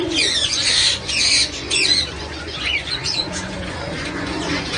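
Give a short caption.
Caged birds chirping and calling.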